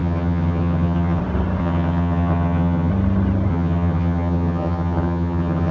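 Heavy engine running steadily: a low, even drone with a humming tone over it, easing slightly near the end.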